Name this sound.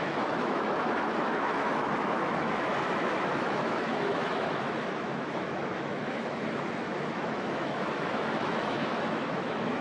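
waves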